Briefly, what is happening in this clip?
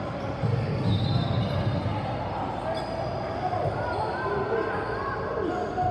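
A basketball bouncing on a hardwood gym floor during play, with a steady background of players' and spectators' voices echoing in a large gym.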